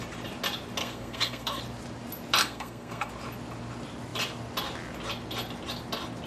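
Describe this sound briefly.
Lug nuts being spun onto the wheel studs of a Toyota Sequoia's rear alloy wheel by hand: irregular light metallic clicks and clinks as the nuts turn on the threads and knock against the wheel. A low steady hum runs beneath.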